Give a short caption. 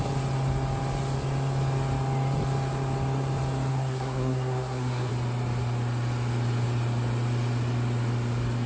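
A 75 hp Honda four-stroke outboard motor running steadily under load, towing a tube at speed, a continuous low drone over the rush of water and wind.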